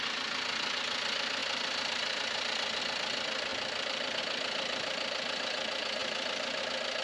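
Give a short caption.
Diesel engine of a John Deere tractor fitted with a front pallet fork, running steadily close by.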